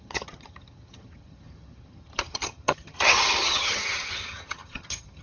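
Clicks from a four-position rotary switch being turned on a modified NES joystick. A loud burst of harsh noise with a falling tone follows just past the middle, lasts about a second and a half and fades, and a few more clicks come near the end.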